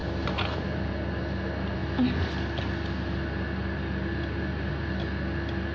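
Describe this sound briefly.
Steady background hum, with a few faint taps and rustles as small objects are picked up and set down.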